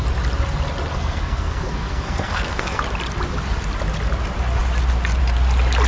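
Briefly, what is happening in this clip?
Shallow river water flowing and lapping, with wind rumbling on the microphone and a few small splashes from a hand scoop net moving in the water.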